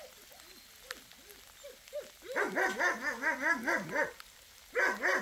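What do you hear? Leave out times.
A dog yelping and whining.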